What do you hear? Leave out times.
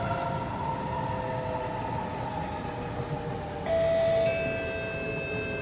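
Kawasaki C751B metro train heard from inside the car, running with a rumble from the wheels and a motor whine that falls slowly in pitch as it slows.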